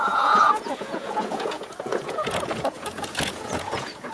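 Kuroiler chickens clucking and calling while they feed, with one loud drawn-out call in the first second, then quieter clucks among short clicks and rustles.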